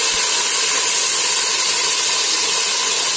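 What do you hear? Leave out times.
Hot oil sizzling steadily in a steel pot as fresh coriander and mint leaves fry in it with onions and ginger-garlic paste.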